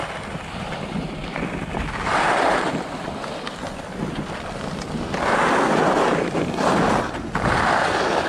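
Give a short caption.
Skis carving and scraping over groomed, packed snow, the scrape swelling and fading with each turn, with wind rushing over the microphone.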